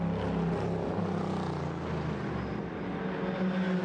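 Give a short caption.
Race car engines running, their pitch falling again and again in short steps, like a sequential gearbox downshifting under braking, over a steady mechanical din.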